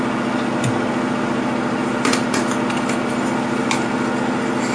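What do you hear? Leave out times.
Hand-handling sounds at a CNC engraver's fixture plate.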